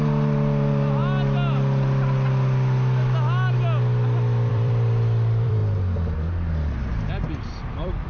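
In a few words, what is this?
car engine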